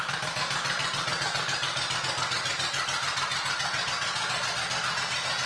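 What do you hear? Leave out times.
A few clicks.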